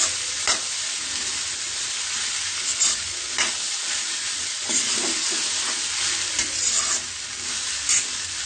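Metal spatula stirring masala-coated chickpeas in a kadai over a gas flame, with a steady frying sizzle. The spatula scrapes and knocks against the pan several times.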